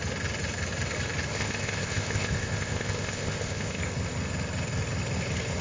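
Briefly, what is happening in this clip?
Kubota diesel engine of a hydraulic-drive swamp buggy running steadily.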